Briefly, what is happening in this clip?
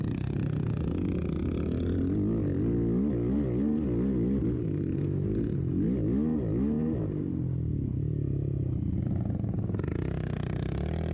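Single-cylinder four-stroke sport ATV engine running on a trail ride, its pitch rising and falling continually as the throttle is worked.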